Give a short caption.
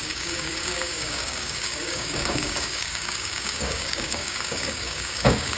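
Black-eyed peas sizzling in oil in a pan, a steady faint hiss.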